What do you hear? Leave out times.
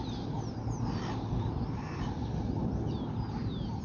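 Birds chirping and calling, many short high chirps throughout, over a low steady background rumble.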